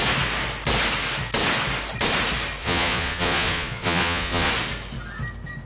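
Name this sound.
gunshot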